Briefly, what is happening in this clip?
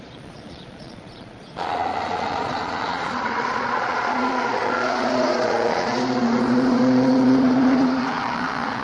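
Mercedes-Benz SLK prototype's engine accelerating hard through the gears, its pitch climbing and dropping back at each upshift.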